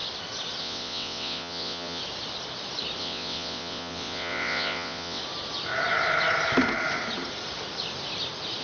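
Sheep bleating twice: a short call about four and a half seconds in, then a longer, louder one a second later, over a steady background of high chirping.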